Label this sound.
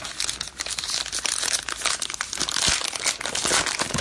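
card pack wrapper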